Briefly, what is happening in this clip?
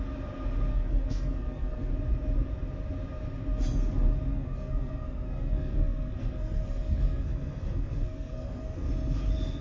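Electric train running steadily, heard from the cab: a constant hum of a few held tones over a low rumble of the wheels.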